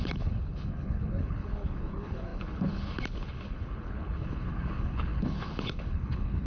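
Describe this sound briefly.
Cricket net practice against a bowling machine.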